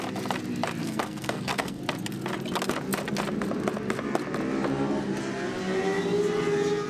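Motorcycle engine running, with many sharp clicks and ticks over a steady note, and a pitch that rises about five and a half seconds in.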